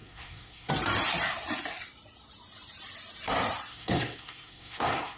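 Metal spatula stirring and scraping meat and vegetables in a stainless steel pot as they sauté with a steady sizzle. Several sharp scrapes against the pot, spaced about a second apart, the loudest just past the middle.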